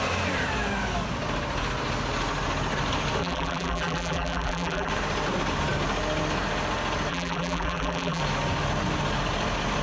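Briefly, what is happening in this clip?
Dennis side-loader garbage truck's diesel engine running steadily while its hydraulic lifting arm picks up and tips wheelie bins, with a couple of knocks.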